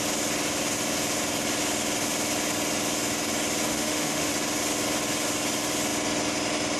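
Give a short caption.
A motor running steadily in the shop, a constant drone with hiss.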